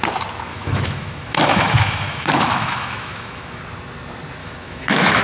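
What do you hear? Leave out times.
Baseballs smacking into catchers' mitts during a pitching session, about eighteen sharp pops at irregular intervals, sometimes two or three close together.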